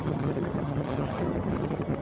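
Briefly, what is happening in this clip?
Type 96 wheeled armoured personnel carrier on the move, heard from on top of the hull: its diesel engine and drivetrain run loud and steady under a haze of road noise.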